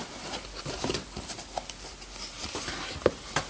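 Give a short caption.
Shiny leather boots being handled and turned over: irregular soft rustles and swishes of the material.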